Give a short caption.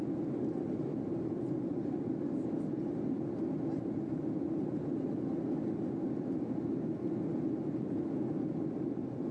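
Steady cabin noise of an airliner in cruise flight: a loud, even rush of engine and airflow noise, low in pitch, unchanging throughout.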